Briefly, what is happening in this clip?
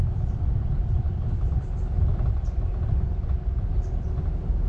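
Car driving along a narrow paved lane, heard from a camera on its roof: a steady low rumble of road and wind noise with a faint steady hum.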